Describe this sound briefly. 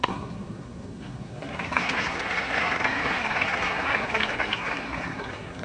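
Tennis ball struck by rackets in a rally with two sharp pops.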